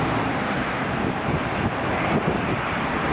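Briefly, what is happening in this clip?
Boeing 777-300ER's twin GE90-115B turbofan engines at takeoff thrust as the airliner accelerates down the runway: a steady, dense jet noise with a low rumble underneath.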